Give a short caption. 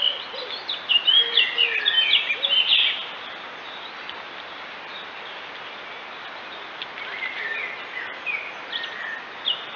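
Small songbirds singing in three spells of quick, high chirping phrases over the steady hiss of a trail camera's microphone.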